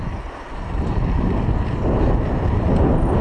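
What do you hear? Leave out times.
Wind rushing over the microphone of a chest-mounted GoPro Hero 3 on a moving bicycle.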